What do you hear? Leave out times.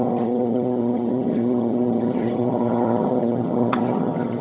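A steady mechanical drone holding several fixed pitches.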